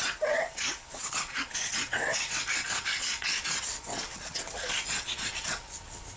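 Pug growling and yelping in a play-fight, snapping at a hand waved at its face. A quick run of short, rough sounds that dies down near the end.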